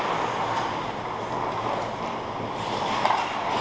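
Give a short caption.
Ice hockey on an indoor rink: a steady noise of skate blades scraping and carving the ice.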